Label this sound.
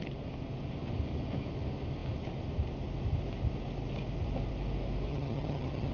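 engine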